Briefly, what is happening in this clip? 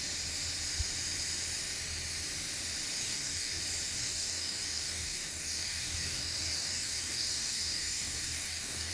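Gravity-feed automotive paint spray gun hissing steadily with compressed air as it sprays paint onto a car panel.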